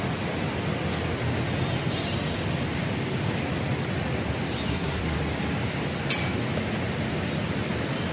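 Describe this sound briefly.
Open-air background.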